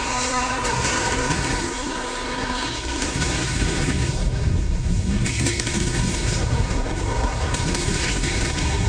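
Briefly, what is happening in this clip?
CSX GE ES40DC diesel locomotive sounding its horn in four long blasts as it approaches and passes. Under the horn are the deep rumble of the locomotives' engines and the clatter of freight-car wheels crossing the rail diamond.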